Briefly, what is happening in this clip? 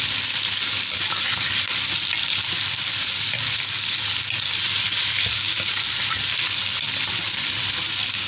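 Freshly added sliced onions, capsicum and green chillies sizzling in hot oil in a metal pot, stirred with a spoon that scrapes and clicks against the pot now and then.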